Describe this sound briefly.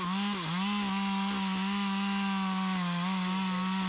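Two-stroke chainsaw idling.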